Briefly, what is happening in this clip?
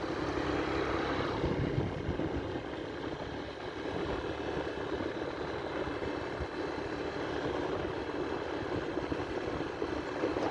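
Motor scooter being ridden along a road: its engine running steadily under an even rush of road and wind noise.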